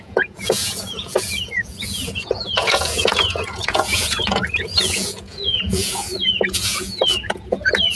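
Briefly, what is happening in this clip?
Young grey francolin chicks scratching and pecking in loose dry soil, with repeated short scrapes of dirt and sharp pecking taps. Many short high chirping calls run through it.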